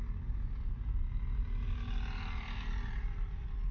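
Steady low rumble of a car driving along a road, heard from inside the moving vehicle. A rise of hiss swells and fades between about two and three seconds in.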